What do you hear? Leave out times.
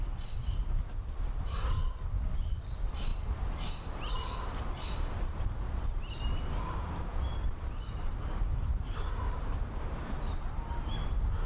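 Wind rumbling on the microphone, with birds chirping in short, repeated calls over it.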